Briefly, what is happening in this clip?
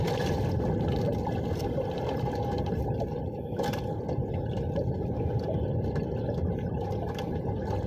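Sea water sloshing and splashing against the hull of a small outrigger boat, with a few scattered knocks.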